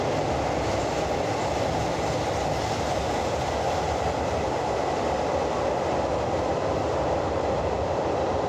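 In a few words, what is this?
train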